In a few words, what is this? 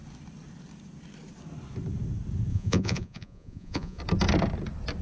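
kayak handling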